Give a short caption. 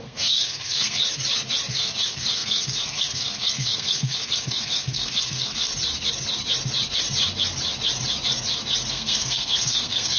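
A kitchen knife's steel blade ground back and forth on a wet whetstone in fast, even strokes.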